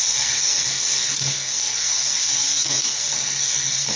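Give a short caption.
Lego Technic mechanical loom running on its electric motor.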